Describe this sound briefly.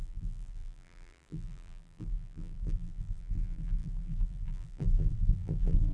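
Marker writing on a glass lightboard, picked up as an irregular run of low thuds and rubbing strokes.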